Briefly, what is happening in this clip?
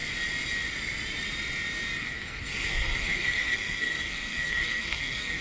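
WLToys V911 micro RC helicopter's electric motors whining with a steady high-pitched tone.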